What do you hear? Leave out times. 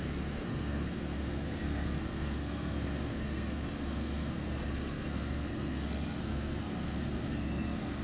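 Boom truck's engine running steadily.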